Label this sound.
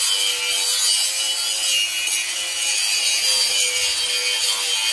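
angle grinder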